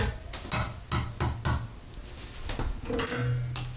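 Irregular light knocks and clicks, roughly two a second, from a toy doll and a handheld camera being handled around a bathroom sink, with a brief hiss about three seconds in.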